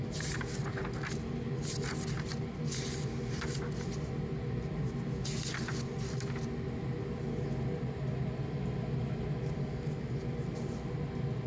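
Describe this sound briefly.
Steady low hum of room ventilation.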